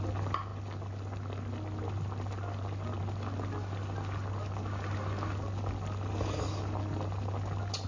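Thick tomato-based pork asado sauce bubbling at a simmer in a pot on a gas burner, a steady bubbling over a constant low hum. A short sharp click comes about half a second in and another near the end.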